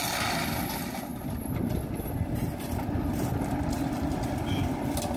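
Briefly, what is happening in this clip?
Wacker Neuson ET65 mini excavator's diesel engine running under load while its forestry mulcher head shreds shrubs and branches. Irregular sharp cracks and snaps of wood and debris come over the engine's steady drone.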